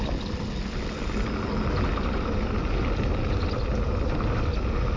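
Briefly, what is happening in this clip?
Mountain bike rolling downhill at speed: wind buffeting on the camera microphone over the rumble and rattle of the tyres and bike on dirt and cobblestones.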